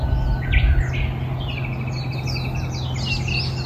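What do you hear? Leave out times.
Small songbirds chirping and singing, a steady stream of short high calls and trills.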